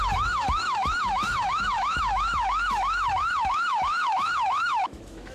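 Siren sweeping fast up and down, about three times a second, over a low bass beat, cutting off suddenly about five seconds in.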